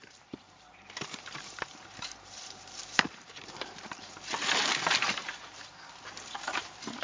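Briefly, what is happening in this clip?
Hatchet and axe chopping dry firewood and branches on a wooden block: sharp single wooden chops at irregular intervals, some louder than others.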